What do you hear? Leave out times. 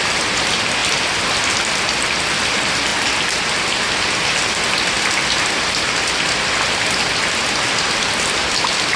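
Steady rain falling on forest foliage: an even hiss with many scattered drops ticking close by.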